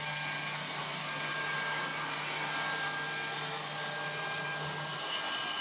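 Horizontal spindle of a CNC door lock machine milling the lock hole into the edge of a wooden door panel, a steady hum and whine under a high hiss of cutting. About five seconds in the hum cuts off and a falling whine follows as the spindle winds down.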